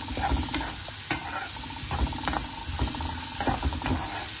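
Chopped onion sizzling as it fries in hot oil in a kadhai, stirred and scraped with a spatula, with several sharp taps of the spatula on the pan; the loudest comes about a second in. This is the onion being sautéed in the tempering.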